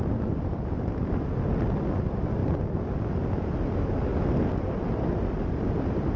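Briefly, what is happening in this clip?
Yamaha YS 125's single-cylinder four-stroke engine with a LeoVince exhaust, pulling steadily on an easy uphill ride, mixed with heavy wind noise buffeting the helmet-mounted microphone.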